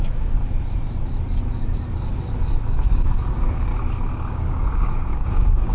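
Steady low outdoor rumble with an insect chirping in short high pulses, about four a second, from about a second in until past the middle.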